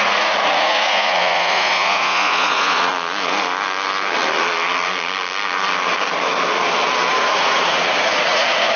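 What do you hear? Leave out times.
Several 250cc micro sprint car engines running together, their pitch wavering up and down as the cars circle the track.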